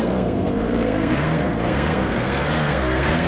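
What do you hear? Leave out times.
Dirt bike engine running under load, its pitch rising and falling again and again as the throttle opens and closes.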